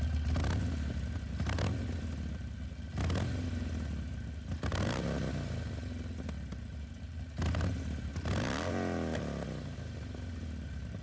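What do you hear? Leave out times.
2016 Harley-Davidson Roadster's 1200 cc V-twin idling through a Danmoto Highwayman 2-into-1 exhaust.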